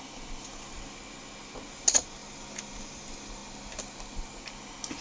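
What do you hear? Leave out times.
Scattered light clicks and taps from handling a gel pen and a plastic-wrapped sketchbook, over a steady low room hum and hiss.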